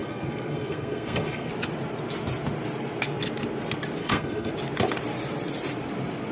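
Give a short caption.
Small sharp plastic clicks and taps as batteries are fitted into a satellite receiver's remote control and it is handled. There are about five separate clicks.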